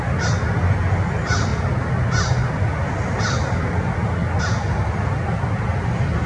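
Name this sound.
bird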